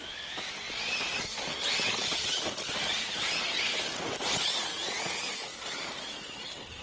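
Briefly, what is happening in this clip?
ARRMA Talion XL RC truck's 2000 kV brushless motor whining, its pitch rising and falling again and again as the truck accelerates and slides on loose dirt, over a low rumble of tyres on dirt.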